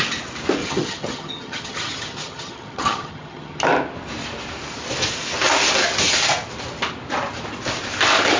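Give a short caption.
Cardboard box and packing material being handled and pulled apart while unpacking: irregular rustles, scrapes and knocks.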